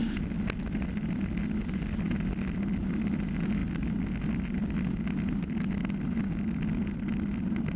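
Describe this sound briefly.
Steady low rumble of wind and tyre road noise from a time-trial bicycle rolling at speed on asphalt, picked up by a GoPro Hero3 mounted on the bike.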